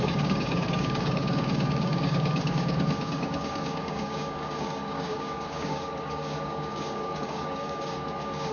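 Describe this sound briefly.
Mini lathe running with a milling attachment, milling a T-nut.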